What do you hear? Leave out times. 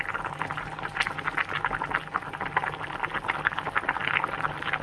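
Pot of nilagang baboy (Filipino pork stew) at a rolling boil: a steady, dense crackle of bubbles bursting at the surface of the broth.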